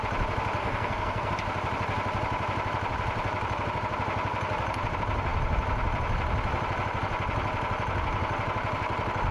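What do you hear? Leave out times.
Portable bandsaw sawmill's small gasoline engine running steadily while the blade cuts a log into boards.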